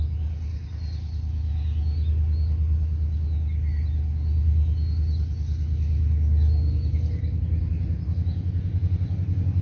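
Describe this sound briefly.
Diesel locomotive's low engine rumble, heard from a distance as the train approaches, slowly growing louder. Faint birds chirp over it.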